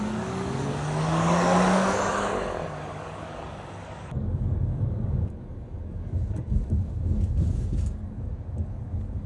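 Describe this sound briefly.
A car driving, heard from inside the cabin: a steady low rumble of road and engine noise.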